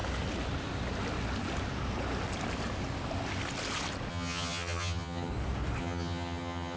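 Steady rush of flowing river water, with two short, louder rushes about three and a half and four and a half seconds in.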